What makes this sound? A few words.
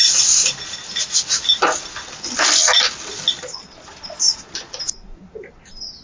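pouring almonds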